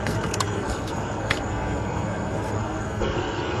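Steady background rumble with a few light clicks and taps, the metal dipstick being slid back into its tube in the engine bay.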